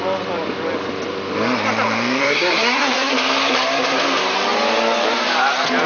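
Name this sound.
car engine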